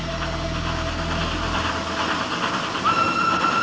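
Nilgiri mountain railway steam locomotive working, with a steady rush of steam and running noise; about three seconds in its steam whistle blows one steady, held note.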